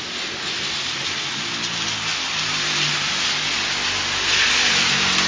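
Rain and traffic on a wet city street: a steady hiss of rain and tyres on wet asphalt over a low vehicle drone, swelling louder about two-thirds of the way through as a car approaches.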